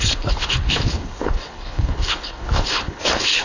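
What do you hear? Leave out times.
Footsteps on a trail.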